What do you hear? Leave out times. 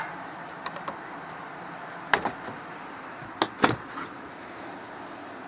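Scattered sharp clicks and knocks.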